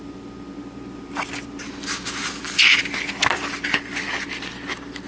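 Glossy paper booklet pages rustling as they are flipped over by hand, with a sharp snap of paper midway.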